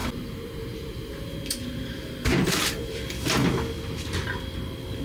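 Countertop microwave oven door clicking open and clunking shut: a sharp knock about two seconds in, then another, and a second clunk about a second later.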